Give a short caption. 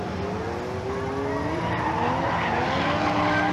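Nissan 240SX (S14) drift cars sliding through a course, with engines revving up and down repeatedly and tyres squealing and screeching under wheelspin.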